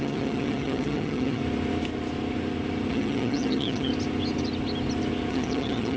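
A truck engine running steadily with an even, unchanging drone. Faint bird chirps come in around the middle.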